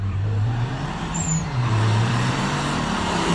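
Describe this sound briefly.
VW Touareg's 5.0 V10 TDI diesel accelerating hard from a drag-race launch.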